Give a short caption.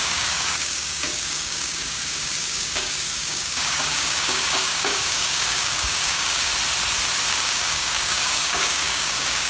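Ground beef sizzling on a Blackstone flat-top griddle while metal spatulas chop and turn it, with scattered sharp clicks of the blades striking the griddle plate.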